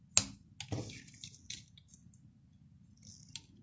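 A sharp click about half a second in, then a softer click about a second in, as a flex ribbon-cable connector is pressed home onto the camera's main circuit board by gloved fingers; a few faint ticks and glove rubbing follow.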